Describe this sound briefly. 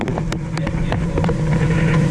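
Steady low mechanical hum under frequent short knocks and scrapes, as a camera is handled and bumped inside a steel hull cavity.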